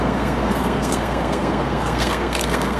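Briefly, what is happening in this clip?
A person eating, with chewing and many small scattered clicks and crackles of the food and mouth, over a steady low hum.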